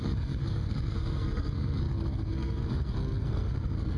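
Heavy equipment engine running, its pitch rising and falling a little, under a loud low rumble of wind on the microphone.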